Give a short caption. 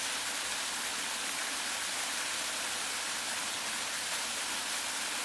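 Pond fountain spraying water up and splashing back onto the surface: a steady rushing hiss with no breaks.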